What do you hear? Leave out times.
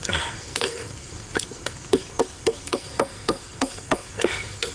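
A large knife knocking on an oyster shell to crack it open.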